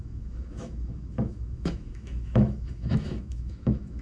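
Handling sounds as twine is pulled tight around the metal head of a homemade bamboo-pole flounder gig: a few scattered short knocks and rubs, the loudest about two and a half seconds in, over a low steady hum.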